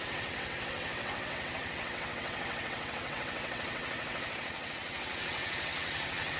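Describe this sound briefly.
Large sawmill band saw running steadily while a log is fed through its blade.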